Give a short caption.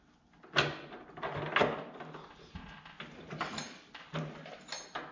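Heavy metal tractor parts being handled and fitted together: a series of clanks and clinks.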